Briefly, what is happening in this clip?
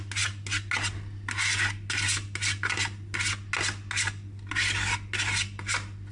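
Metal spoon scraping soft cream cheese out of a plastic tub and off against a stainless steel mixing bowl.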